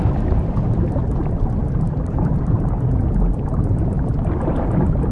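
Underwater ambience: a steady low wash of water noise, with faint rapid clicks coming in about halfway through.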